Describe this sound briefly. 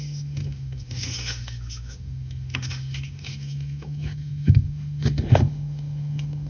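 Folded 80 gsm origami paper being handled and creased by hand: soft rustling and sliding.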